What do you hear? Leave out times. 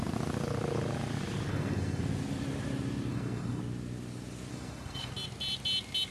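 A convoy of motorcycles (sport bikes, adventure tourers and cruisers) riding past one after another.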